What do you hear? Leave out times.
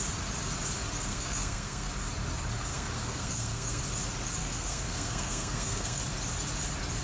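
Steady engine and road noise of a vehicle driving, heard from inside its cab.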